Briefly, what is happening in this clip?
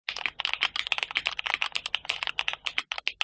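Fast typing on a Keychron Q1 aluminium 75% mechanical keyboard with Gateron Phantom Red linear switches, after foam and tape mods meant to cure its hollow, pingy sound. The keystrokes come in several runs of rapid clacks broken by short silent gaps.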